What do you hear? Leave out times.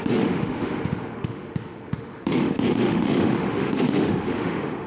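Aerial firework shells bursting.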